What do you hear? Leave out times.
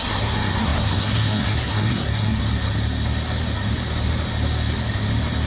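Ford inline-six engine of a 1965 Mustang having just caught and now idling steadily on a freshly installed carburetor, its idle mixture screw set two turns out from closed before tuning.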